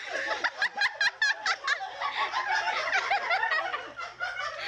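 Several people laughing at once, their voices overlapping, with a run of quick repeated laughs about a second in.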